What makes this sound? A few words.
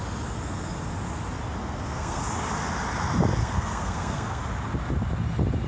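traffic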